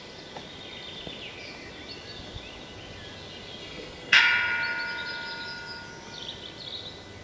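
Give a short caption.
Galvanized steel sheep hurdle panels being handled and joined.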